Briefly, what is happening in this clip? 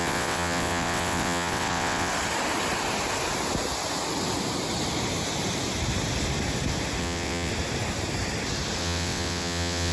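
Rushing water of the Niagara River rapids and the Horseshoe Falls, a steady loud wash of noise, with wind buffeting the microphone in gusts.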